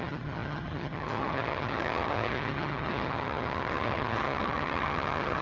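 Jet engines of a Boeing 767 (General Electric CF6 turbofans) running loud and steady as the airliner rolls out on the runway after touchdown, with gusts of wind on the microphone at first. The engine noise cuts off suddenly near the end.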